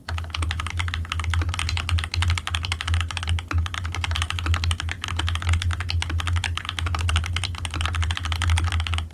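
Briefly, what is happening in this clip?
Continuous fast typing on a custom mechanical keyboard: lubed Mashmellow R4 switches on a brass plate in a leaf-gasket, Viton O-ring mounted case with Leopold keycaps. Keystrokes clack in a dense stream, with a few brief pauses.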